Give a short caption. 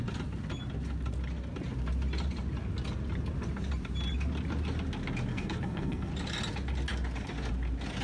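Engine of a WWII Stuart light tank running with a steady deep drone as the tank drives past close by.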